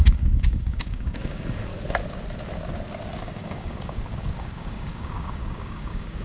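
Wooden pestle pounding chillies and spices for a spice paste in a mortar: rhythmic knocks about three a second with dull thuds, stopping about one and a half seconds in.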